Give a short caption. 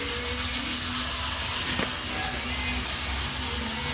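Handling noise.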